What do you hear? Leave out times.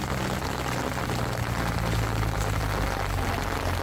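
Steady rain falling, with many fine drops striking, over a steady low hum.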